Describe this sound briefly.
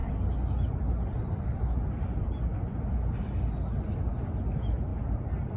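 Outdoor park ambience: a steady low background rumble with scattered short bird chirps and calls throughout.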